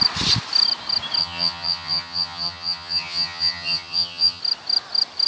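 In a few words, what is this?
cricket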